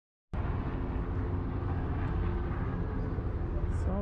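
Dead silence, then about half a second in, loud steady street noise cuts in abruptly: a heavy low rumble of city traffic with a faint engine hum.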